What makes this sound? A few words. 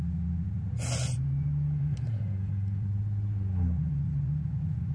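sneeze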